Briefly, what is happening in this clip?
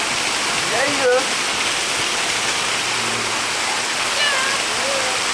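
Steady rush of running water from a mini-golf water feature.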